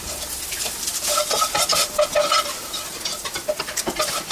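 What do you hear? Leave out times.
A plastic spatula scraping and clicking against a nonstick frying pan and a plastic bowl as crumbled cooked sausage is scooped across, in three clusters of strokes.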